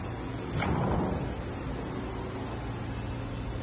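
A single loud thump about a second in, fading within about half a second, over a steady machinery hum.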